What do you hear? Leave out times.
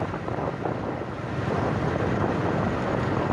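Wind rushing over the microphone of a moving motorbike, a steady droning with road noise beneath it.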